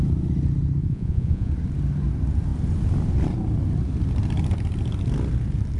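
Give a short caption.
A stream of motorcycles and motorcycle trikes riding past one after another, their engines running with a continuous low sound.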